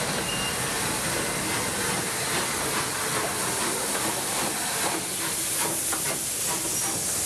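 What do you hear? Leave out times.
Rebuilt Merchant Navy class steam locomotive 35006 and its coaches drawing into the platform: a steady rumble of wheels on the rails.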